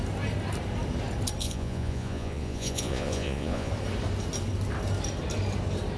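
Small metal jingling and clicks as a shoulder bag is picked up and its strap fittings are handled, a few short clinks in the first half. Under it runs the steady low hum of an airport terminal, with background voices.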